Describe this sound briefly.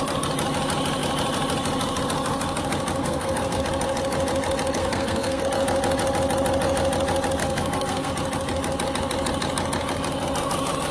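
Crop sprayer pump running alongside the engine: a steady mechanical drone with a fast, even knocking pulse, which the operator hears as not sounding very good. The sprayer has lost all its pressure, a fault later put down to worn seals in the prime and purge valve.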